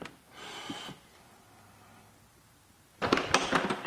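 Plastic clicks and clatter of a Milwaukee Packout low-profile organizer being handled and unlatched on a wooden counter, with screws rattling in its bins, starting about three seconds in. A few faint scrapes come near the start.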